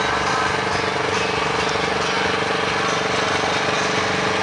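Small side-by-side utility vehicle's engine running steadily at low speed as it drives past, a rapid, even engine note.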